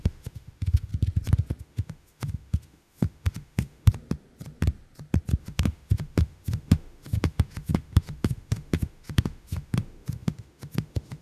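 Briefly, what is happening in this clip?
Yōkai kemuri toy: fingertips coated with its sticky 'kusuri' pressed together and pulled apart right at the ear of a binaural dummy-head microphone. The result is a close, dense, irregular crackle of tiny sticky snaps and clicks.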